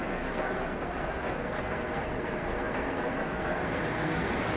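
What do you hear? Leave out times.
Steady low rumble of outdoor background noise.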